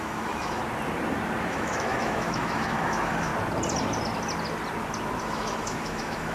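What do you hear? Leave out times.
Federal Signal STL-10 siren coasting down minutes after its blast, its rotor still turning slowly and giving only a faint low hum.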